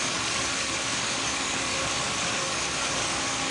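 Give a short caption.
KMT Autoline II waterjet cutting head firing a water-only jet at about 55,000 psi: a steady hiss.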